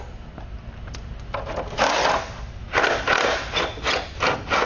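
Hand ratchet working a bolt on the engine: a scrape about two seconds in, then a run of short ratcheting strokes, about four a second, until near the end.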